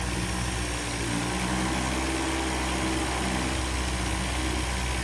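A 1990s Evinrude 30 hp two-cylinder two-stroke outboard, cowling off, running steadily with no hiccups, popping or sneezing: the lean sneeze is cured after the carburetor and fuel-leak repairs.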